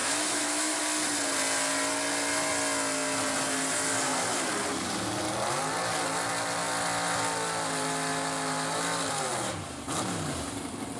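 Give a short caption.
Drag car's engine revving hard through a burnout.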